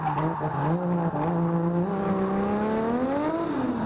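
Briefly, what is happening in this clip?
Nissan 180SX with a swapped Toyota 2JZ straight-six driven hard while drifting, the revs climbing and dropping over and over, with the tyres squealing.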